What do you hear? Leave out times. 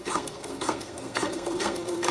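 Janome sewing machine stitching slowly on its longest basting stitch. It starts at once.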